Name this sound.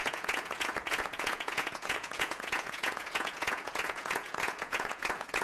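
applause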